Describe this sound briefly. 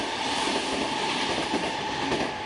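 Rapid electric commuter trains running through a station on the passing tracks without stopping: wheels clattering over rail joints and points under a steady high tone.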